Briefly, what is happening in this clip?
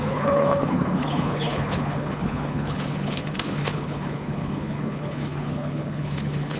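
Light handling of craft paper and a thin stick, with a few soft clicks, over a steady low hum.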